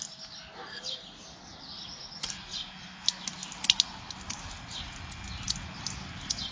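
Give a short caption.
Birds chirping over the low, steady hum of a small DC mini water pump.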